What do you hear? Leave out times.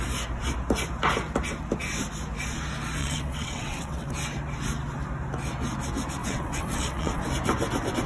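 Wax crayon rubbing back and forth on paper as a large area is coloured in: a faint, steady scratchy texture of quick strokes.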